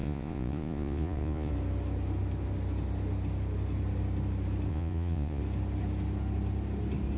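Speedboat engine running steadily at speed, a continuous low drone with water rushing past the hull.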